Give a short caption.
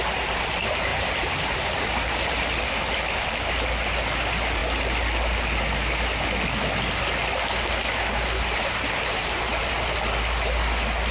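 Shallow river flowing over pebbles and riffles: a steady, soft rush of running water.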